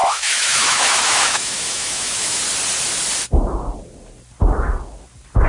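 A steady static-like hiss that cuts off suddenly about three seconds in. It is followed by three heavy thuds about a second apart, each dying away quickly and louder than the hiss.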